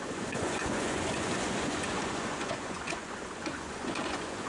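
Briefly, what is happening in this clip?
Surf washing onto a beach.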